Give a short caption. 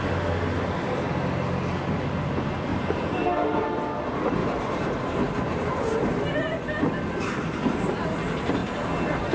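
Canadian Pacific Holiday Train boxcars rolling slowly past on the rails, a steady rumble of steel wheels with clickety-clack over the rail joints.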